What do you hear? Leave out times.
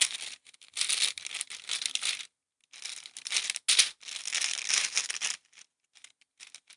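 Rustling and scraping as plastic Lego pieces are slid apart and handled over a plastic-covered surface.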